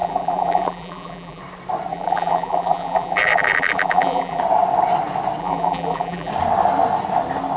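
A steady hum from the sound system, with a loud crackling burst of microphone handling noise about halfway through.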